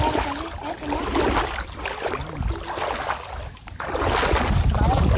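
Feet wading through a shallow, rocky river, water splashing and sloshing around the legs, with wind rumbling on the microphone and getting louder about three and a half seconds in.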